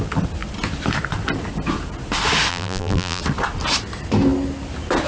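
Handling noise from a hand-held stack of trading cards: faint rustles and small clicks of card stock against fingers, with a soft hiss near the middle and a sharper tap about four seconds in.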